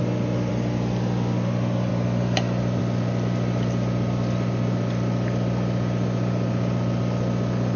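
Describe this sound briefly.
Aquarium equipment running with a steady low electric hum, with a few faint clicks.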